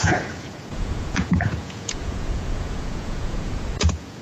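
A few faint, scattered computer keyboard keystrokes as text is typed and corrected.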